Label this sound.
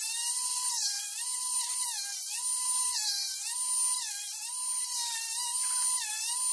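drill bit sharpener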